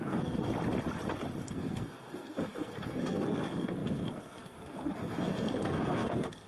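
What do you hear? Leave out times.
Wind rushing over the microphone with sea noise aboard an offshore fishing boat, a deep rushing noise that swells and eases in gusts. A few sharp clicks cut through it.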